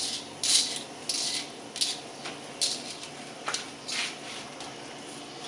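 Cauliflower florets tipped from a mesh strainer into a stainless pot of pickling brine and stirred: a handful of short, soft splashing and scraping sounds, off the boil.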